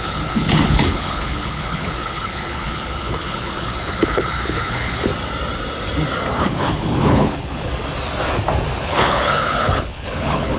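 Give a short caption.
Steady suction hiss of a carpet-cleaning extractor's vacuum hose and wand, with a few knocks as the hose is handled.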